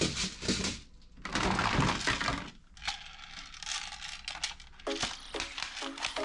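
Hard plastic toy guns clattering and knocking together as they are rummaged in a box and a toy rifle is lifted out, in two busy bursts of clatter. Then, from about five seconds in, a quick run of sharp plastic clicks, about three a second.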